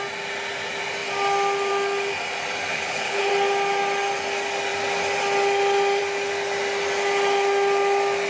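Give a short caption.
CNC router spindle carving a relief pattern into wood with a small router bit.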